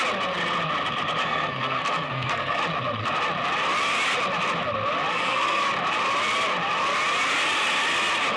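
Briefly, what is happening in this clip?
Onboard sound of a Class 8 autograss racing car's engine running hard at high revs. Its pitch rises and falls over and over as the car is driven around the dirt track.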